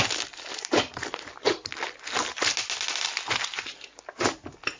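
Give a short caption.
Hands kneading, pressing and stretching a large mass of glitter slime studded with small beads.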